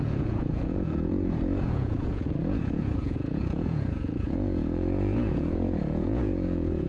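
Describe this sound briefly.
KTM off-road motorcycle engine revving up and down continuously under race throttle, over a steady rush of noise.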